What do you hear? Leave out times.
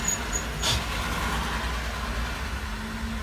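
Low, steady rumble of street traffic, with cars passing along the avenue.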